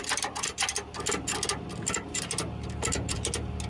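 Strap ratchet on a tow truck's wheel tie-down clicking as the strap is pulled tight: quick runs of sharp clicks, several a second, thinning out toward the end.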